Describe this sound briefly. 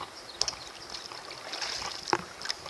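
A solo canoe being pushed off and paddled on calm river water: paddle strokes splashing and dripping, with occasional sharp knocks, over a steady high-pitched hiss.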